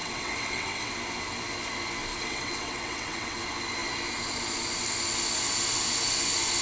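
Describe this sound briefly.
Small brass model steam engine running on compressed air.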